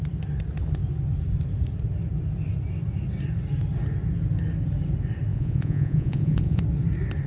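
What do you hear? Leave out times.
Plastic lollipop wrapper crinkling and crackling in fingers.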